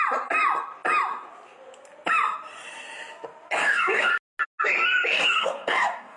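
A man coughing in a fit: three coughs in quick succession, another a little past two seconds in, then a rapid string of coughs from near four seconds to about six.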